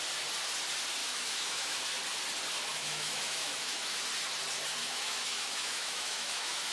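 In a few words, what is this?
rushing water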